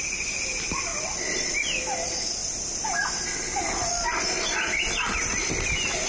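Pack of hunting hounds giving tongue on a paca's trail, heard from afar as faint, wavering bays. They come thicker and a little louder from about halfway through as the chase draws nearer.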